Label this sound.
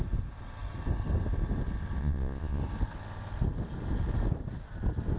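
buggy engine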